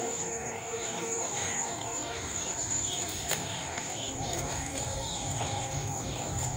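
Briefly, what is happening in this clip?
Rural field ambience: a steady high-pitched insect drone, with faint animal calls now and then.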